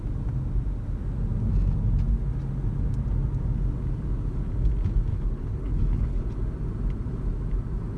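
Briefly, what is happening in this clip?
Low, steady rumble inside the cabin of a moving Toyota Auris Hybrid, with a few brief faint hisses along the way.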